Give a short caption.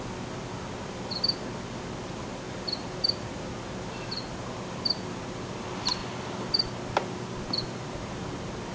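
A cricket chirping on and on.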